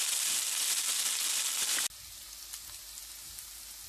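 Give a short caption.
Frozen sweet corn kernels sizzling loudly in a hot pan as a spatula stirs and pushes them around.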